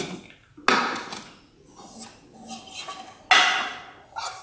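Two sharp knocks, about a second in and again near three and a half seconds, from a metal cake tin and plate hitting the worktop as a baked cake is turned out of the tin onto the plate, with quieter handling noise between.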